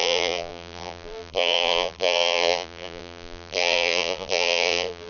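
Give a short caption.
Airsoft high-capacity magazine being wound by its thumbwheel.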